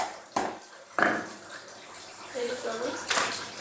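Catla fish being cut on a boti's upright curved blade: sharp, wet scraping strokes as the fish is drawn against the blade, three in quick succession and another about three and a half seconds in.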